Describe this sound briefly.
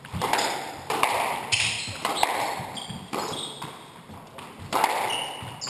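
Squash rally.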